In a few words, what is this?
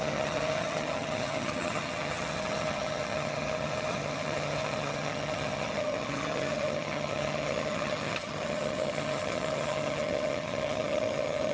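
crane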